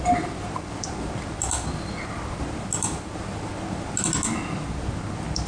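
Computer mouse clicking a few times, in short sharp clicks that come singly or in small quick groups, with a run of several clicks about four seconds in.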